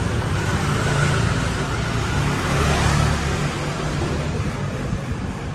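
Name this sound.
motor scooter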